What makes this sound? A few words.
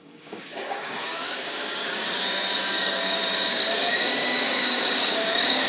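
RC helicopter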